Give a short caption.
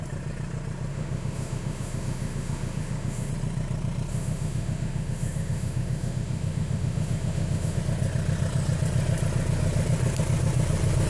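KAI CC201 diesel-electric locomotive hauling a container freight train, its diesel engine running with a low, pulsing throb that grows steadily louder as the train approaches.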